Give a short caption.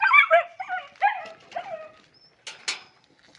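Puppies barking.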